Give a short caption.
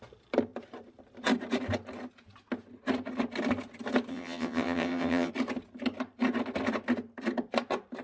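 A plastic-coated wire being pushed and worked up and down in a fridge-freezer's defrost drain hole, rubbing and scraping against the plastic in quick, irregular strokes with a rasping, squeaky tone.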